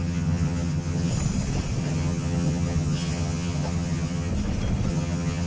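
Land Rover Defender's engine and drivetrain heard from inside the cab, running at a steady low rumble as it drives along a rough grass track, with brief hissing patches about a second and a half and three seconds in.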